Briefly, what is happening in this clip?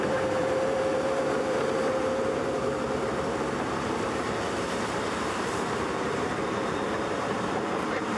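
T-55-based tracked armoured recovery vehicle driving on sand: its V12 diesel engine running and its steel tracks clattering, with a steady whine held throughout.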